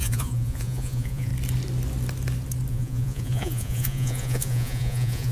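A knife working inside a scallop shell, cutting and pulling the frill free from the muscle: scattered small clicks and wet scraping, over a steady low hum.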